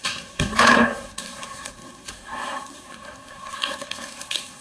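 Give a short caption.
Hands kneading sticky, not yet fully activated slime in a glass bowl: squelching and small clicks against the glass.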